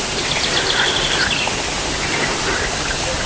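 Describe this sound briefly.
Birds chirping faintly in short scattered calls over a low, steady outdoor background rumble.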